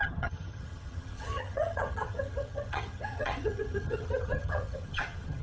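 A person laughing in short bursts. There are a few quick high squeaks at the very start and two sharp clicks around the middle.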